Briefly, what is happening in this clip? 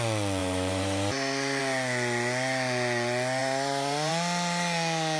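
Stihl MS 290 two-stroke chainsaw cutting through very dry beech logs. The engine note sags and recovers as the chain bites into the wood.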